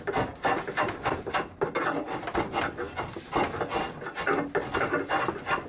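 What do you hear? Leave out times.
Draw knife shaving a wooden chair rocker held in a shave horse, roughing the new spline repair to shape.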